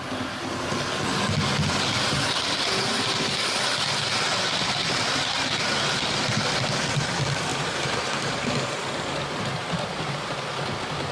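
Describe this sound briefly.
HO scale model train layout.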